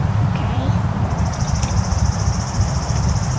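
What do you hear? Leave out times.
A young child's wordless vocal sounds.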